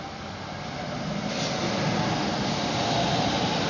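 São Paulo Metro Line 3 train running along the station platform: wheel-on-rail rumble with a steady motor whine, growing louder over the first two seconds.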